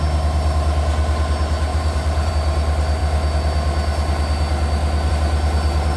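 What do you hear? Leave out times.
Norfolk Southern GP60 diesel locomotive passing close: a loud, low engine drone with a steady high whine.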